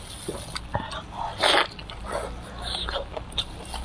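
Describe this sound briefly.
Close-miked eating sounds: a person biting and chewing braised, sauce-glazed meat, with many small wet clicks and smacks and a few louder bursts of mouth noise.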